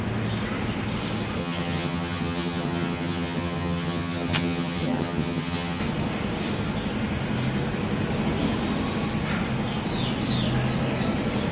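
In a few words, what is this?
insect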